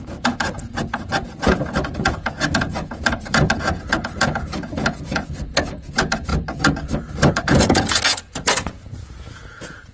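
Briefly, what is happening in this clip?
Hand tools working on a water heater's parts: scattered clicks and knocks.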